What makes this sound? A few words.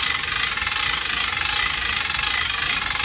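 winch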